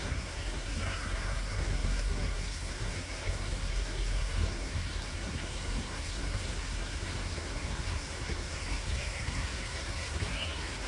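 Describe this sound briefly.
Steady rain, an even soft hiss with a few sharper drips scattered through it, over a low rumble.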